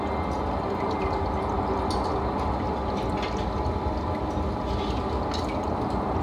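Aquarium filter water trickling and bubbling steadily into the tank, with a low hum underneath and a few faint drips or bubble pops.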